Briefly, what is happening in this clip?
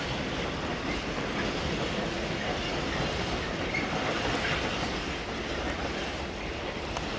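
Freight train rolling past at steady speed, its wagon wheels running over the rails with a few sharp clicks.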